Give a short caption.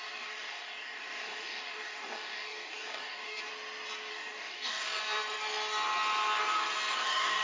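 Delta 6-inch jointer running with a steady whine.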